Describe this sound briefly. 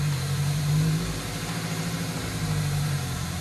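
A 2000 Toyota Celica GT's 1.8-litre four-cylinder engine running.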